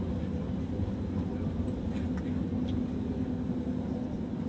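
Inside a moving tram: a steady rumble of the car running along the rails with a low even hum, and a few faint clicks and knocks.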